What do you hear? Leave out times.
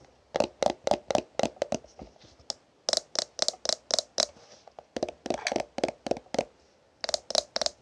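Fingernails tapping on a plastic BB cream squeeze tube and its cap. A few scattered taps come first.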